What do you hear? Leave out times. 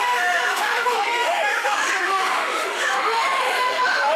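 Crowd of spectators shouting and talking over one another, many voices at once, steady throughout.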